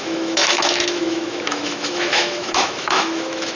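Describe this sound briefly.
Plastic housing parts of a Remington hair dryer being pried apart and set down on a wooden table: several sharp clicks and knocks at irregular intervals.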